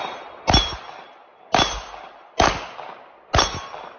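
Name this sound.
gunshot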